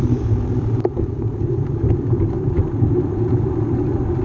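Steady low rumble of wind on the microphone and bicycle tyres rolling on a concrete path while riding, with a single sharp click about a second in.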